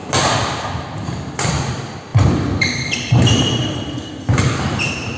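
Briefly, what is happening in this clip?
Badminton rally on an indoor wooden court.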